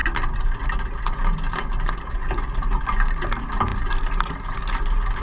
Utena, Lithuania, snowflakes on barbed wire
abandoned soviet army era millitary territory. remaining pieces of barbed wire. contact microphones
1 December 2018